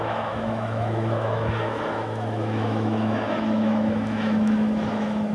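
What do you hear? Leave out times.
Saab 340 twin-turboprop airliner passing low overhead on final approach.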